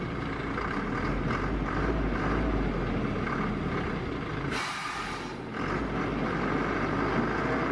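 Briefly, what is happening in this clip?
Thaco Forland dump truck's diesel engine running as the truck manoeuvres.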